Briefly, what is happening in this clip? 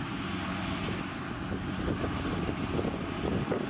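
Kubota rice combine harvester's diesel engine running steadily as the machine cuts through the crop.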